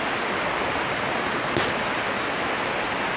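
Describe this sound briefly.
Wood campfire in a stone fire ring crackling.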